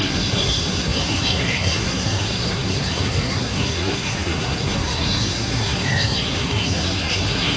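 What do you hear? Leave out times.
Morning nature ambience: birds chirping with scattered short, quick calls over a steady high-pitched background chorus and a low hiss.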